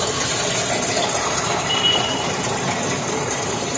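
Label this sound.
washing machine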